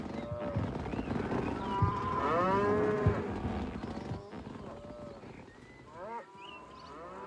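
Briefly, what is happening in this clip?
Farm animal calls from cattle and chickens.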